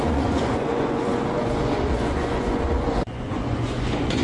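Busan Metro subway train running: a steady rumble of wheels on rails with a faint steady whine. The sound drops out suddenly for an instant a little after three seconds in, then the rumble carries on.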